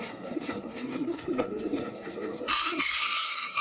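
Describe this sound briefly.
Several ringneck doves cooing together in low, overlapping, wavering calls.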